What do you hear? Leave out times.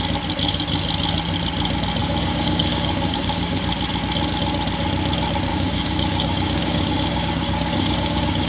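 1959 Daimler SP250's 2.5-litre V8 starting from cold: a few light clicks.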